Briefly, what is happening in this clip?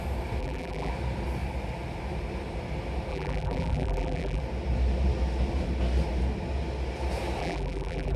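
Classic NMBS/SNCB AM electric multiple unit under way: a steady low rumble of wheels on rail.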